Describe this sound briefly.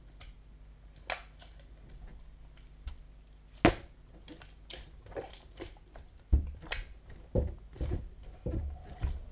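Soft, wet slime being squished and worked by hand, giving many irregular sticky clicks and pops.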